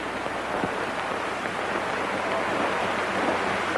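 Steady rushing background noise with a low, even hum underneath and a few faint clicks.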